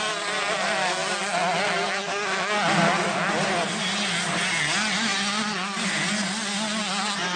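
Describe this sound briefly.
Several 125cc two-stroke motocross bikes racing together, their engines revving up and down through corners and over jumps, many overlapping engine notes rising and falling.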